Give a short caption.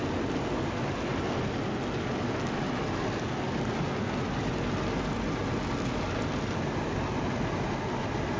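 Heavy rain falling on a moving car's roof and windshield, over the car's engine and tyres on a wet dirt track. It makes a loud, steady noise.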